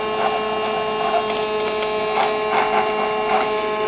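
Single-magnet Bedini-style pulse motor running steadily under load, lighting 20 LEDs in series from its harvesting coil. It gives a constant electrical hum with one clear mid-pitched tone and higher overtones, and a few light clicks break in.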